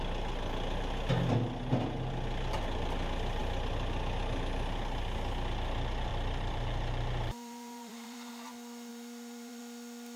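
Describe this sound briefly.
Kioti RX7320 utility tractor's diesel engine running as the tractor drives, heard from the operator's seat.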